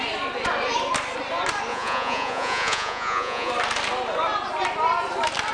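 Lively chatter of many children's voices and other people talking, with frequent short sharp knocks and clacks mixed in.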